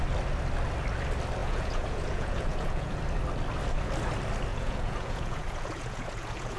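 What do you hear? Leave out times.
Water rushing and splashing past a narrowboat's bow while under way, with a gusty, rumbling wind noise on the microphone.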